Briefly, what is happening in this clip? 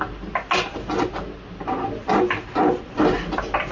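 A flat-pack table leg being screwed by hand into the fitting under the tabletop.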